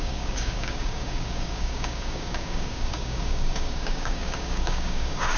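Scattered light clicks and taps at irregular intervals, over a low steady hum.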